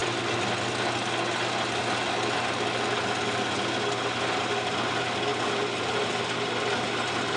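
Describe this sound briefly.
Drill press motor running steadily while a small bit, about 1/8 inch, drills into a purpleheart handle.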